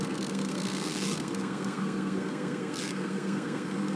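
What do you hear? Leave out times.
Boat motor running steadily, a constant hum.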